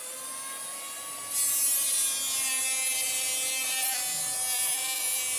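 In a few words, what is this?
wood planer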